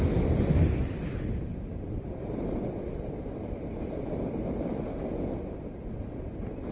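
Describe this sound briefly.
Wind rushing over the microphone of a camera on a selfie stick during a paraglider flight.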